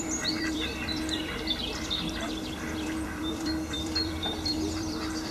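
Many short, high-pitched bird chirps and calls, busy and overlapping, over a steady low hum.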